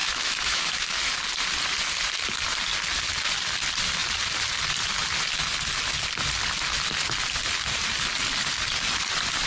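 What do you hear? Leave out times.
Rain falling on a surface: a steady patter with scattered louder drops.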